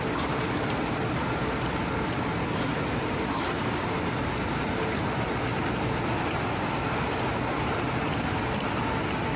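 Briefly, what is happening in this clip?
Steady rumbling ambience of a busy high-speed rail station platform, with a faint steady hum and a few scattered clicks and knocks.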